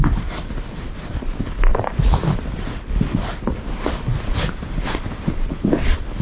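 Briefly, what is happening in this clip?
A horse walking through snow, its hooves crunching and thudding at an uneven walking pace. The horse itself makes a few louder sounds.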